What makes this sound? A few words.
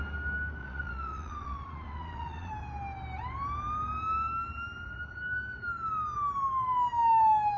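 siren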